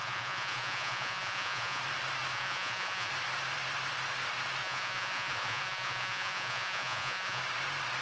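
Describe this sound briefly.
2018 BMW S 1000 R inline-four engine idling steadily through its aftermarket Akrapovič exhaust.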